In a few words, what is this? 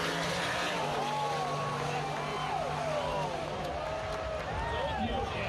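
race car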